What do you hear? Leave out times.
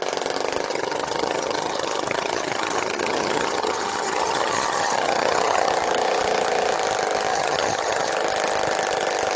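1946 Fleetwind-60 .60-size spark-ignition model engine running steadily, spinning its propeller at a little over 3,000 rpm.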